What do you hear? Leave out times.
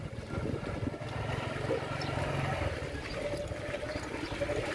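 Honda CD-70's small single-cylinder four-stroke engine running under way, heard from the rider's seat with road and wind noise. A slight gear hum remains, which the owner puts down to the large clutch cushion gear that was not replaced.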